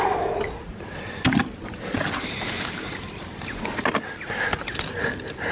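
Wet mud squelching and sloshing as someone moves and digs through soft mangrove mud, with two sharp clicks, about a second in and about three and a half seconds in.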